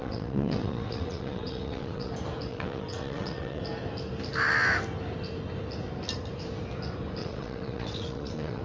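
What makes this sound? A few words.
cricket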